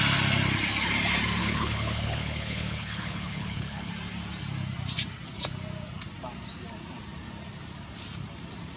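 Low hum of a vehicle engine, loudest at first and fading over several seconds, with a few short rising chirps and light clicks.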